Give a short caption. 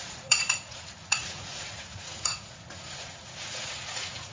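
Mashed banana scraped by a plastic-gloved hand out of a china bowl into a stainless steel mixing bowl of grated taro: soft scraping and rustling, with a few sharp clinks of the bowls knocking together.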